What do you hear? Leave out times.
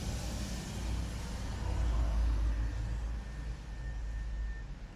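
Mercedes-Benz city bus passing close on a wet street.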